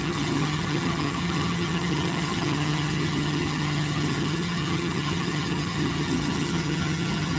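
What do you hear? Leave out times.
Rice combine harvester's engine running at a steady speed as the machine works through the rice field, a constant even drone.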